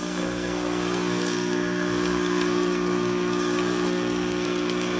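DeLonghi Dedica EC680M espresso machine's newly replaced vibratory water pump running with a steady buzzing hum as it pushes water through the portafilter for a double shot. The new pump is working.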